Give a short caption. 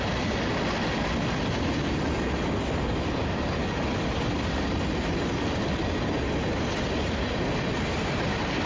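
Freight cars of a long mixed freight train rolling past close by: steel wheels running on the rails in a steady, unbroken noise.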